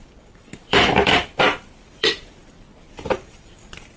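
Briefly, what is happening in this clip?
Spice shakers shaken over a bowl.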